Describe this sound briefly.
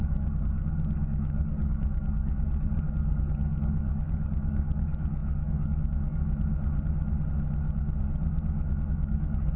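Fishing boat's engine idling, a steady low drone with an even hum above it that does not change.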